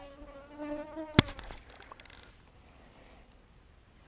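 A fly buzzing close to the microphone for about two seconds, with one sharp click partway through.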